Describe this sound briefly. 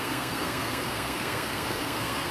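Heavy rain falling steadily, a constant even hiss.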